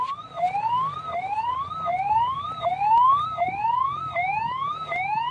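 A siren wailing in repeated rising whoops: each one climbs in pitch for most of a second, then drops back at once, about eight times in a row.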